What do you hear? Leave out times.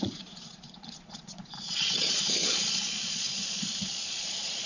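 AeroPress coffee maker being plunged by hand: a few faint ticks.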